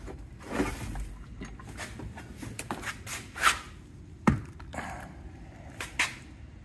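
A heavy 8-volt lead-acid golf cart battery handled on a lifting strap: scattered clunks and scrapes as it is hooked, lifted out of the tray and carried, with a sharp thunk about four and a half seconds in as it is set down on concrete.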